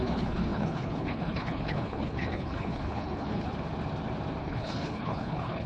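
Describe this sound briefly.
Scania L94UB Wright Solar bus heard from inside the saloon.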